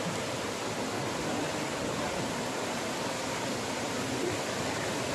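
Steady rush of river water cascading over rocks at a waterfall, an even, unbroken noise.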